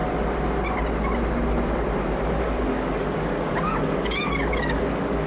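Short, pitched animal calls, each rising and falling in pitch, heard a few times, with two close together about three and a half seconds in, over a steady low hum.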